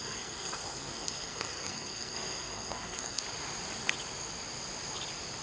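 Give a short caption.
Steady, faint, high-pitched insect chorus droning on two even pitches.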